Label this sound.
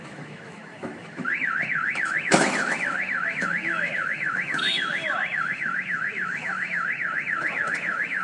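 car alarm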